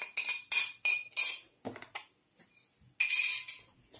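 Utensil tapping and scraping spices off a ceramic side plate into a bowl: a quick run of about six sharp clinks in the first second and a half, then a short scrape about three seconds in.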